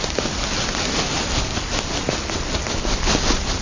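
Light wind rumbling on the microphone, with scattered faint clicks and crackles over it.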